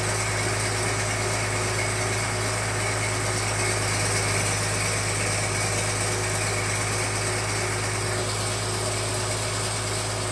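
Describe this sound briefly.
Fish-feed pellet machine running steadily under load, a constant low hum as it extrudes the feed mash through its die in strands.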